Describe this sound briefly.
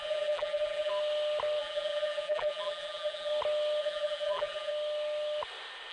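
Shortwave radio receiving the WWV time signal on 10 MHz through static hiss.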